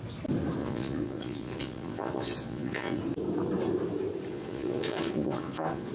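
Dishes and metal utensils clinking: a few sharp knocks, like a ladle against a metal pot and plates set down on a table, one with a short metallic ring about three seconds in.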